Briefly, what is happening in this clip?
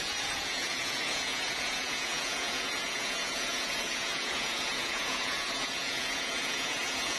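Band sawmill running with a steady high noise as the blade rips lengthwise through a log.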